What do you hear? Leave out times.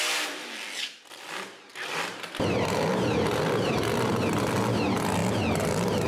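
Supercharged Pro Mod drag car engine.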